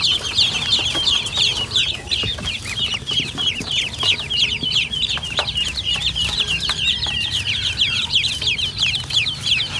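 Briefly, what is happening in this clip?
A brood of ducklings peeping together, many high, short chirps overlapping in a continuous chorus.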